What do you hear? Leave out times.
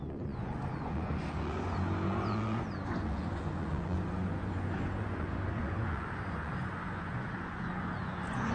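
Loud, steady outdoor rushing noise with a low engine-like hum underneath, which sounds like traffic. The mix changes abruptly a few times.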